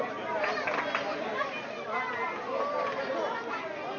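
Indistinct chatter of several voices at once, with people calling out around a football game.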